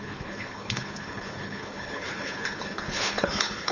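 A few light clinks and knocks of glass and metal kitchenware over a steady low hum, as cooking oil is poured from a glass bottle into an aluminium kadai.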